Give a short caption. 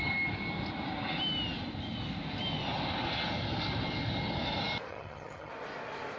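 Small jet airplane flying low overhead.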